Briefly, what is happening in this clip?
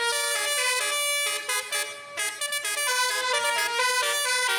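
Tour bus's telolet "basuri" multi-tone horn playing a fast, rhythmic tune of many short tooted notes, without a break.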